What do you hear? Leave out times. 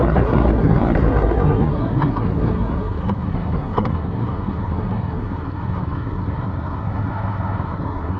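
2010 Triumph Bonneville T100's parallel-twin engine pulling away and accelerating.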